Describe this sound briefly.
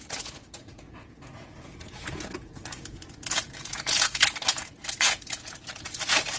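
Foil trading-card pack wrappers being torn open and crinkled by hand, in repeated bursts of crackling with short lulls between packs.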